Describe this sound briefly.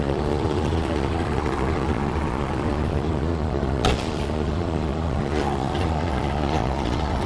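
Chainsaw running and revving up and down several times.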